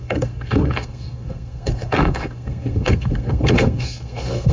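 Scattered faint clicks, taps and rustles of a spoon and plastic Baby Alive dolls being handled during a pretend feeding. The loudest knock comes near the end, followed by a short rustle.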